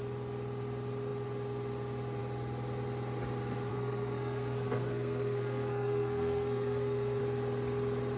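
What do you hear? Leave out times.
Hydraulic car crusher flattening a pickup truck.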